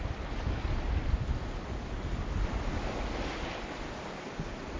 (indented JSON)
{
  "title": "alt reddevitz: strand - the city, the country & me: beach",
  "date": "2010-10-03 16:37:00",
  "description": "on the windy side of the peninsula\nthe city, the country & me: october 3, 2010",
  "latitude": "54.32",
  "longitude": "13.61",
  "timezone": "Europe/Berlin"
}